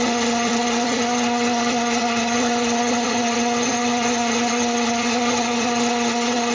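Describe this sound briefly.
Lathe running at about 3,700 RPM with a steady, unchanging whine, while a finishing tool cuts a cast resin pen blank on the spinning mandrel.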